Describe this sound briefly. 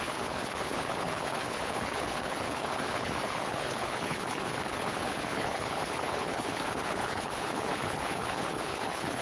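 Steady rain falling on a palm-leaf thatch roof and the surrounding leaves: an even, unbroken rain sound with no thunder.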